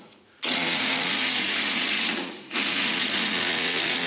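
Impact wrench running hard on a drag car's rear shock mount bolt, which is under heavy spring pressure from bound-up coilovers. It starts well under a second in, breaks off briefly about halfway, then runs on steadily.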